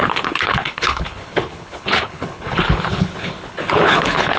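Plastic packaging of fireworks packs crinkling and rustling as it is handled, with scattered clicks, a low knock about three seconds in, and denser crinkling near the end.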